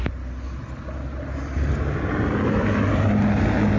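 A car running nearby, its engine and tyres growing louder over the second half, over a low steady outdoor rumble; one brief click about a quarter second in.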